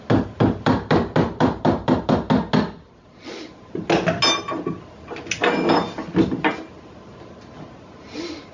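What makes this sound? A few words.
chisel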